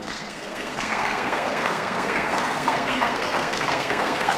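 Audience applauding: the clapping starts about a third of half a second in, swells about half a second in, then goes on steadily.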